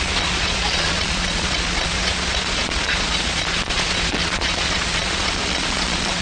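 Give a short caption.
Mechanical alarm clock ticking steadily and evenly over a constant low hum.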